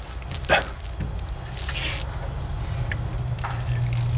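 Electric-converted Ford F-100 pickup rolling slowly with no engine running: a very quiet, low steady hum that grows a little louder toward the end, with a single knock near the start.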